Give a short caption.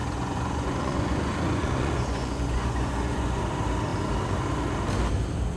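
Motorcycle engine revving as it is ridden hard.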